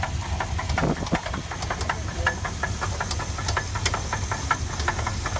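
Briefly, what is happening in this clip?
1998 Chevrolet Silverado C1500 engine running with a rapid, steady knocking: rod knock, which the owner puts down to a bad rod bearing.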